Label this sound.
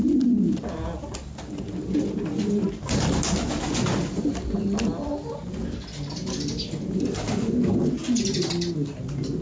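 pigeon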